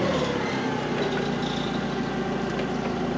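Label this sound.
forklift engine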